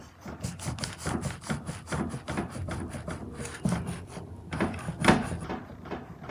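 Plastic action figures being handled and set down on a ledge: irregular light clicks and knocks, several a second, with the loudest knock about five seconds in.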